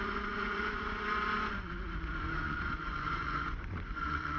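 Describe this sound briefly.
Rotax Max 125cc two-stroke kart engine at racing speed, its pitch rising as it accelerates and dropping sharply as the driver lifts for corners.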